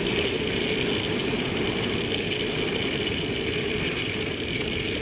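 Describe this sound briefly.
Longboard wheels rolling steadily on an asphalt path, a continuous grainy low rumble.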